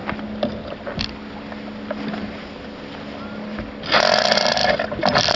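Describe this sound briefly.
Sailing sounds aboard a Farr 30 racing keelboat running downwind: water and wind noise with scattered clicks and knocks from lines and deck fittings.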